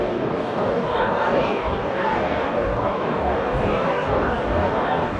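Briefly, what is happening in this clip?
Crowd of spectators talking and shouting over one another at a boxing bout, a steady hubbub of many voices with no single clear speaker.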